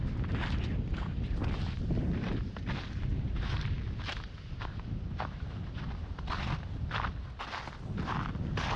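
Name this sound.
footsteps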